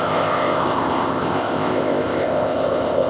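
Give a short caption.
Engine of a square-body Chevrolet pickup running at high revs under full load while pulling a weight-transfer sled.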